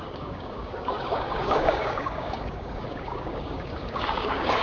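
Small sea waves lapping and splashing among shoreline rocks, with wind rumbling on the microphone; the wash grows louder near the end.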